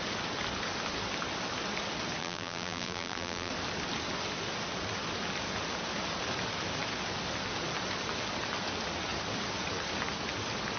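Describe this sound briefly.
Gentle rain falling steadily: an even hiss with fine ticks of single drops.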